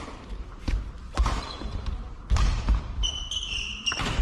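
Badminton rally on a wooden sports-hall court: sharp knocks of racket strikes on the shuttlecock and footfalls, echoing in the hall, with a high shoe squeak on the floor for about a second near the end.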